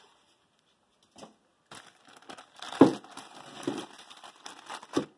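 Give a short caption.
Plastic wrapping and foam packing crinkling and rustling as a power supply is pulled out of its packaging by hand. It comes in irregular bursts.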